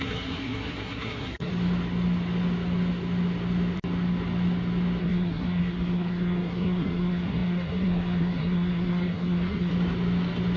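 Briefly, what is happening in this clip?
Model trains running on a layout: a steady mechanical hum and rolling noise.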